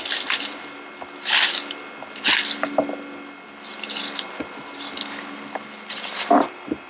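Dry grass and brush rustling and crunching as long-handled loppers work through it, with several sharp snaps in the last couple of seconds.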